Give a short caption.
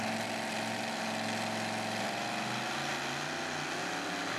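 Supercharged engine of a two-wheel-drive pulling truck running hard under load as it drags a weight sled, first at a steady high pitch.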